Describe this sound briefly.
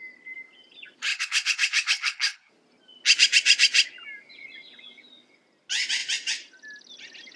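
Black-billed magpie chattering.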